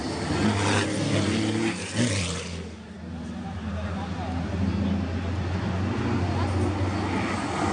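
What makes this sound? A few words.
race truck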